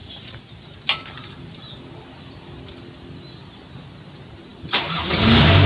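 Komatsu PC60 excavator's diesel engine starting: after a sharp click about a second in and another just before five seconds, the engine cranks, catches and settles into a steady loud idle near the end.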